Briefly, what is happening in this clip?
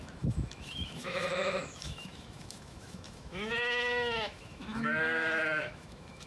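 Zwartbles sheep bleating, five calls in all, each with a wavering pitch.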